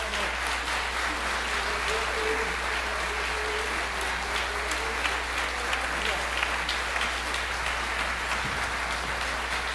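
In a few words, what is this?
applause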